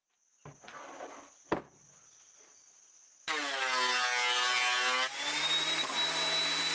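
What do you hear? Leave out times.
A DeWalt benchtop thickness planer starts suddenly and runs loud, cutting a board, its whine shifting in pitch as the wood feeds through the cutterhead.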